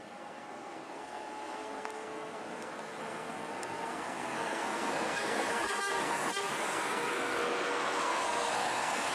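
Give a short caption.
Intercity bus's diesel engine running past up close, with a whining tone that slowly rises in pitch as the noise builds.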